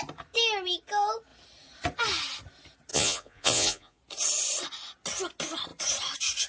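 A person's voice making straining noises for a doll on a toy toilet: a few short pitched, strained vocal sounds near the start, then a series of short breathy bursts, like pushing.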